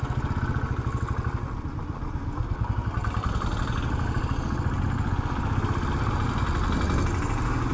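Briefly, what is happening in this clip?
Motorcycle engine running steadily under load as it climbs a steep hill road, its firing heard as a rapid, even beat.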